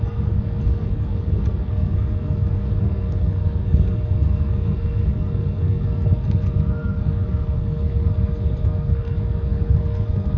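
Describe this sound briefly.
Cabin noise of a jet airliner taxiing after landing: a steady low rumble from the idling engines, with a few thin whining tones held above it.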